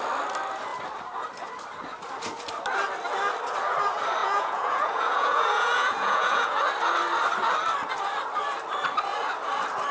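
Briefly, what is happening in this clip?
A flock of brown laying hens clucking and chattering continuously.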